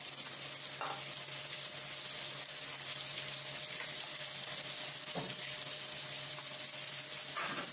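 Tomato-based masala gravy with chicken sizzling in a nonstick frying pan as a spatula stirs in freshly added tomato puree. The spatula knocks or scrapes against the pan about four times.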